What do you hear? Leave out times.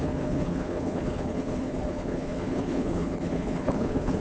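Motor of a canoe running steadily as it travels upriver, a constant hum with a rush of water and wind.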